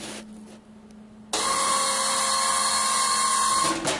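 Electric hydraulic pump of an ATV snow plow running for about two and a half seconds, a steady high whine that switches on abruptly and cuts off just as suddenly, working the plow's hydraulics. A brief noise comes just before it, at the very start.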